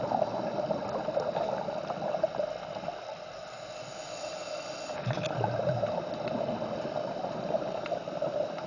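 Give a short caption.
Scuba diver breathing through a regulator underwater.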